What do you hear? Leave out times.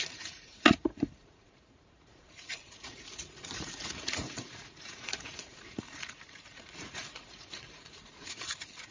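Close, irregular rustling and crackling of dry fallen leaves, grass and thin twigs as a hand pushes through forest-floor litter.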